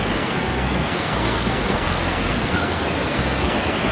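Steady rush of fast water from Johnston Creek cascading through the canyon just below.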